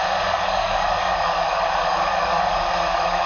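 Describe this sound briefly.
Blade 350 QX3 quadcopter's four electric motors and propellers whirring steadily in flight, heard close up from the camera it carries.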